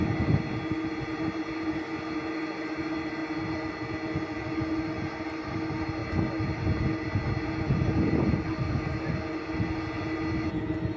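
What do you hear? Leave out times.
Motor-driven plate bending rolls running, rolling a steel plate into a cylindrical shell: a steady machine hum with several fixed tones, under irregular low rumbles as the plate moves through the rolls.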